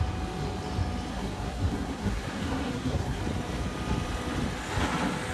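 Menzi Muck M545X walking excavator's 136 hp Deutz diesel engine and hydraulics running steadily, with most of the sound low down, as the boom and wheeled legs are worked. A brief hiss comes about four and a half seconds in.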